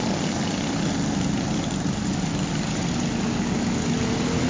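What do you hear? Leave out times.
Several go-kart engines racing around a dirt oval, a continuous loud drone whose pitch rises and falls as the karts accelerate, lift and pass.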